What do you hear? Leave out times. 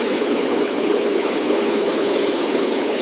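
Boeing 747-8F's four GEnx-2B turbofans running at taxi power as the freighter taxis past: a steady, even jet rush with a faint high whine.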